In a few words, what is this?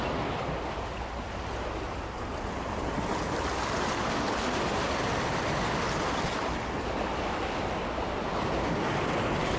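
sea waves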